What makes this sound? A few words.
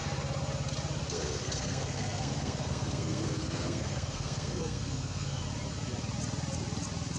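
engine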